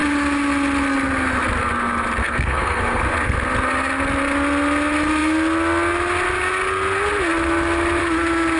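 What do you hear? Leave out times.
Kawasaki ZX-6R's inline-four engine heard from onboard at track speed. The revs climb and fall through the corners, with sudden pitch steps at the gear changes, over a rough rush of wind on the microphone.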